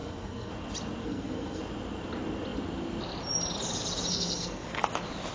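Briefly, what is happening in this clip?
Outdoor ambience: a steady soft background hiss.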